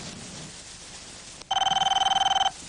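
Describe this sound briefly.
Telephone ringing.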